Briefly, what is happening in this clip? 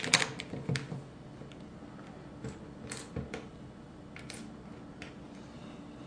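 Plastic Lego tiles clicking and tapping as they are pressed onto a baseplate.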